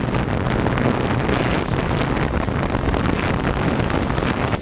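Wind buffeting the microphone of a camera mounted on a flying multirotor drone, with the steady sound of its motors and propellers running underneath.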